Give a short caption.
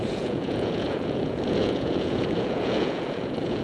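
Skis sliding over packed, chopped snow with wind rushing over the microphone, a steady rushing noise.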